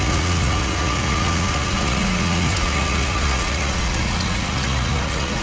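Hoover top-loading washing machine draining after the wash: its drain pump hums steadily while the water runs out of the hose into a sink.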